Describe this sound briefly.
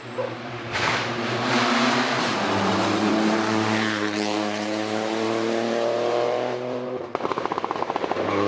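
Rally car engine revving hard through the gears as the car approaches and passes.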